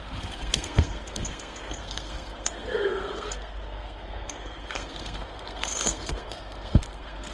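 Logging chain and steel wire rope being handled to hitch a log: scattered metallic clinks and knocks of the chain links, two sharper knocks about a second in and near the end.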